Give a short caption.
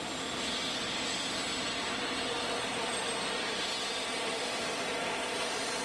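Embraer 195's GE CF34-10E7 turbofan engines running as the jet taxis in toward the gate.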